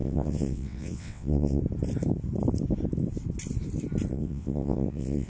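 Footsteps on grass strewn with dry leaves at a walking pace, over a loud, uneven low rumble on the phone's microphone.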